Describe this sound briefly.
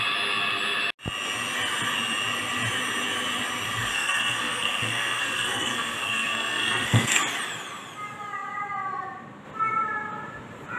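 Handheld electric mixer beating thick fudge mixture in a steel bowl.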